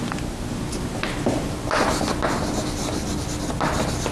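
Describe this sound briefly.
Chalk writing on a chalkboard: a scatter of sharp taps and faint scratching as words are written out.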